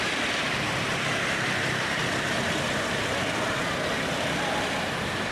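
Steady rushing outdoor background noise with no distinct event, of the kind made by wind in the trees or distant traffic.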